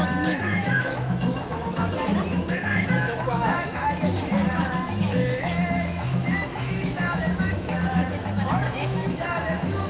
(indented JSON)
{
  "title": "Villavicencio, Meta, Colombia - Mercados Campesinos 7 Marzo 2015",
  "date": "2015-03-07 09:10:00",
  "description": "Ambiente sonoro en los Mercados Campesinos que se realizan cada 15 días en el polideportivo del barrio la Esperanza séptima etapa.",
  "latitude": "4.13",
  "longitude": "-73.63",
  "altitude": "441",
  "timezone": "America/Bogota"
}